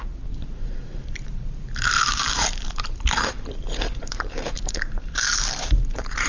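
Biting and chewing a crunchy battered onion ring close to the microphone. After a quiet start there is a loud crunch about two seconds in, then several more crunches as it is chewed.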